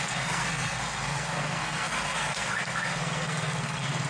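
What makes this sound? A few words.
traffic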